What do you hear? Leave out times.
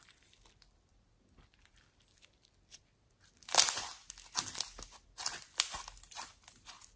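Hands squeezing and stretching pink floam and glitter slime.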